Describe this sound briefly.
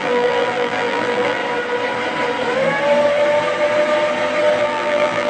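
Electric meat grinder's motor running with a steady whine while soft yellow material is forced through the auger and perforated grinding plate.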